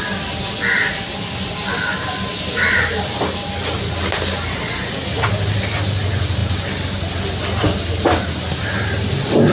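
Steady hiss with a few short, faint calls in the first three seconds and a few sharp clicks later on.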